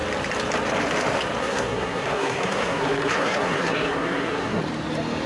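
Hydraulic rescue equipment working at 720 bar: the power unit's motor runs with a steady drone while the hydraulic cutter bites into a car's roof pillar, with scattered cracks and crunches from the metal. About five seconds in, the drone's note drops lower.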